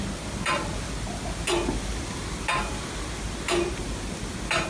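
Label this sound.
clock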